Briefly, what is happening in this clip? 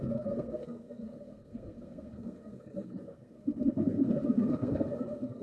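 Scuba diver breathing through a regulator underwater.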